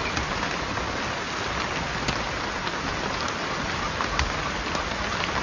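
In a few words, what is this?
rain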